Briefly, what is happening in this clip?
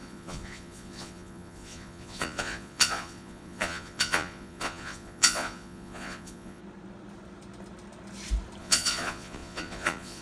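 A black spatula stirring and scraping a sauce of coconut milk, onion, tomato and peppers in a nonstick frying pan, with irregular clacks and scrapes against the pan, over a steady low hum.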